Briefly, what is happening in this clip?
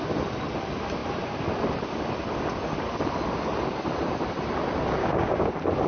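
Steady city road traffic noise heard from a moving bike lane, cars and electric scooters passing.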